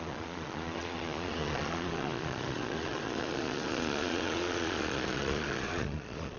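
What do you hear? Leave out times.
Surf and wind noise.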